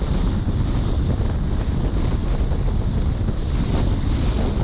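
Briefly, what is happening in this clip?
Steady wind rush buffeting the microphone over the low rumble of a car driving along a road.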